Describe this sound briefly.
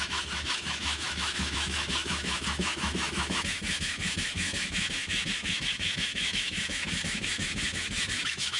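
Sandpaper rubbed by hand over the epoxy and fibreglass coated blade of a wooden canoe paddle, in quick, steady strokes: the cured epoxy is being sanded back.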